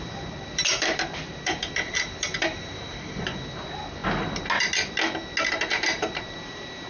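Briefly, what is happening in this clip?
Runs of quick metallic clicks from wrenches tightening the headlight-block nut on a motorcycle's triple tree, in short bursts with pauses between strokes.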